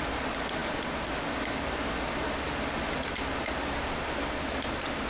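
A small power tool's motor running steadily, with scattered sharp ticks.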